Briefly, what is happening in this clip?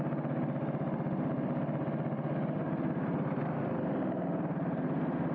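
Honda CB400SS's air-cooled single-cylinder engine running steadily at low revs.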